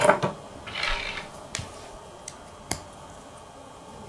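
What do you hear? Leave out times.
Plastic K'nex pieces clicking and clattering as they are handled, snapped together and set down on a wooden table, in irregular bursts of sharp clicks with short rustles between them.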